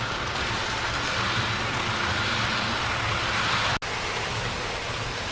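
Model railway trains running on the layout's track: a steady rolling rumble of wheels on rail and locomotive motor, swelling as a diesel locomotive and its coaches pass close by. The sound cuts out for an instant about three and a half seconds in, then the rumble carries on.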